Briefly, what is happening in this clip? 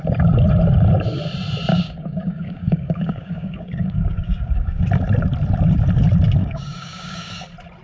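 Scuba breathing heard underwater.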